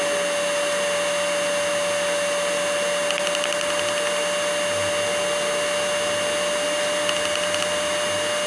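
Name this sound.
electrical hum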